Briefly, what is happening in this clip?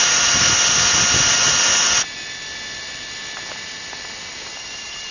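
Electric drill spinning a Josco drill-powered inline pump as it pumps thick differential oil, working a little harder on the heavier oil. It runs steadily.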